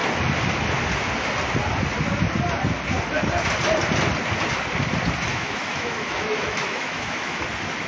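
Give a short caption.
Heavy rain and hail pelting corrugated metal roofs, a dense steady hiss that gradually eases.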